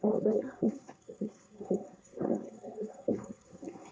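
Soft, indistinct murmuring voice in a small room, loudest in the first second and then trailing off into scattered quieter sounds.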